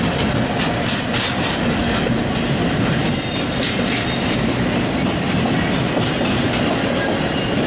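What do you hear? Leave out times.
A JR Freight container train hauled by an ED76 electric locomotive rolling past at a steady pace: a continuous rumble of the wagons with repeated clacks from the wheels on the rails.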